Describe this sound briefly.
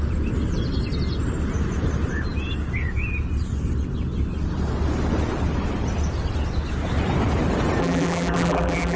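Outdoor nature ambience.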